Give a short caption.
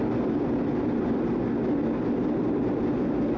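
Vintage R1-9 subway cars running at speed through a tunnel, heard from inside the car: a steady, loud rumble of wheels on rail.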